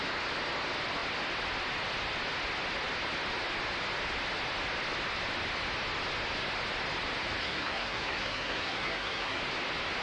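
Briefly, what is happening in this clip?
PET bottle label remover machine running wet: a steady, loud rush of spraying water and churning bottles, even throughout, with no distinct knocks or rhythm.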